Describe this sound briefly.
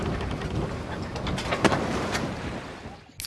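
Wind buffeting the microphone over the motor of a small boat moving away across the river.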